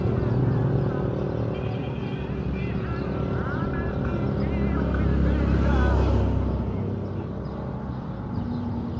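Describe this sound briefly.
Road traffic: motor vehicle engines running and passing.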